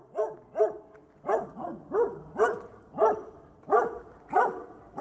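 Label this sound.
dog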